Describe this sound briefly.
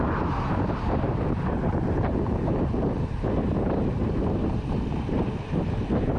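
Continuous wind and road rumble on the rider's microphone while riding.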